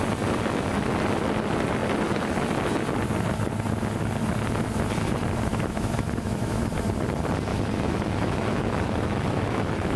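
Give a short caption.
DJI Phantom 2 quadcopter's motors and propellers buzzing steadily in flight, heard from the camera mounted on the drone, mixed with wind noise.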